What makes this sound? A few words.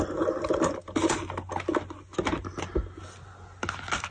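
die-cutting machine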